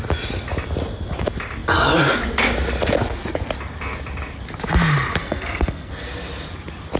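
A man's pained, hard breathing and a cough-like burst as he reacts to the burn of an extremely spicy chip, with a few sharp knocks.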